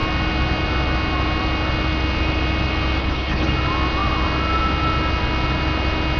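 Steady electrical hum over a constant hiss, with a few faint, short wavering tones coming and going.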